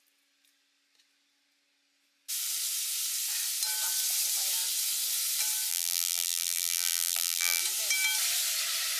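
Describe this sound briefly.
Beef stir-frying in hot perilla oil in a pot.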